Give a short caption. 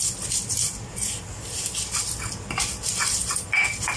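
Stone pestle and mortar (ulekan and cobek) pounding chilies, shallots and garlic into spice paste.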